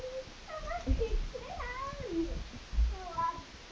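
A run of high, wavering meow-like calls, several in a row, with a few low thumps on the floor.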